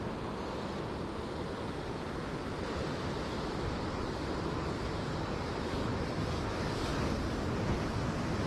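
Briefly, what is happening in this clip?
Ocean surf breaking and washing over jetty rocks, a steady rushing wash that swells a little now and then.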